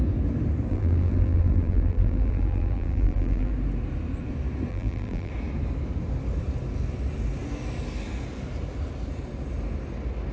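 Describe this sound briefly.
Road and engine noise heard from inside a moving car.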